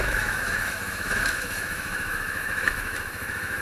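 Quad ATV's single-cylinder engine running at low speed while the machine rolls over a leaf-covered trail, louder in the first moment and then steady, with a few light knocks.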